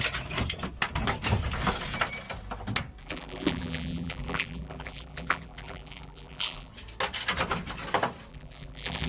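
Irregular clicks, knocks and clatter, with a brief faint voice about three and a half seconds in.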